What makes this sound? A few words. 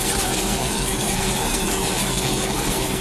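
rain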